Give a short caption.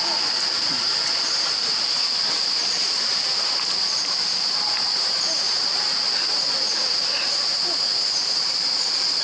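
Steady chorus of insects, a continuous high-pitched buzz, with a few small scattered clicks over it.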